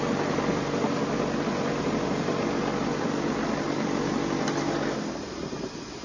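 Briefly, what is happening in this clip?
Motor drive of a Polar 115 ED paper guillotine's automatic down loader running.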